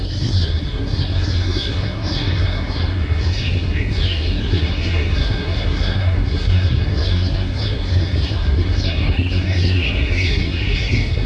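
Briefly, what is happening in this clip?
Morning chorus of small birds, many short chirps and twitters overlapping without a break, over a steady low rumble of city background noise.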